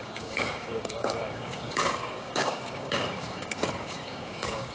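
Pickleball paddles hitting a plastic pickleball: sharp pops roughly every half second to a second, some loud and close, others faint.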